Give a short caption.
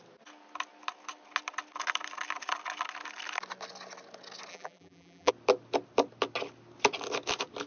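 Hands squeezing, pressing and poking slime.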